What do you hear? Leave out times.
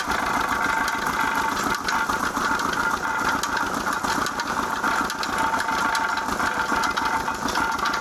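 Stationary diesel engine running steadily with a fast even beat, driving a sugarcane crusher through a flat belt. The crusher's geared rollers add a grinding clatter as cane is fed through them.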